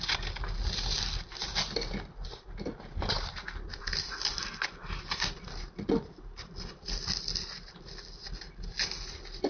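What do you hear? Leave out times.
Fingers pulling cooked chicken apart into shreds over a plate: a faint run of irregular tearing and rustling sounds with small sharp clicks.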